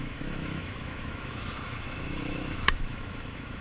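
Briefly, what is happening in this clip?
Yamaha WR250F's four-stroke single-cylinder engine being ridden, revving up and down repeatedly with its pitch rising and falling with the throttle.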